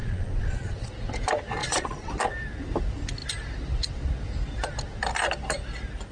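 Sharp metallic clinks of a spark plug socket and extension knocking together and against the engine. A few single clinks come about one and a half seconds in, then a quick cluster about four and a half seconds in, over a steady low rumble.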